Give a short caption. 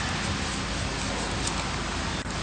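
A steady low mechanical hum, like a running motor, over background noise.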